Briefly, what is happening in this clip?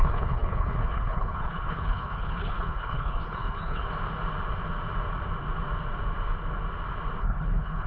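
Steady tyre rumble and wind noise on the camera's microphone while riding along a paved path, with a few brief knocks and rattles.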